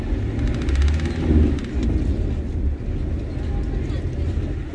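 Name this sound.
car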